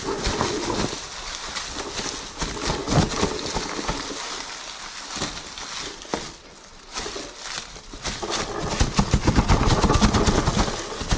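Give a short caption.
Riding noise from an e-mountain bike on a trail.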